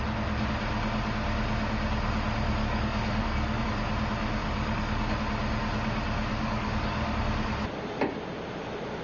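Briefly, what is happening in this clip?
Heavy wrecker's diesel engine running steadily under load as the overturned tanker is winched upright.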